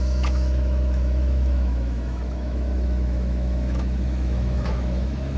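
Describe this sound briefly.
Hyundai HX160L excavator's diesel engine running steadily under hydraulic load while the magnet attachment lifts scrap metal out of debris.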